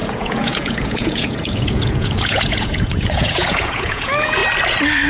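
Water splashing and sloshing in the shallows as a hooked sheepshead thrashes at the surface and is lifted out, with scattered small clicks and knocks. Near the end there is a short, louder held voice-like tone that steps in pitch.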